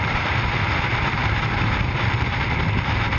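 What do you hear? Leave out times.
Freefall wind rushing over a skydiver's camera microphone: a loud, steady roar of air.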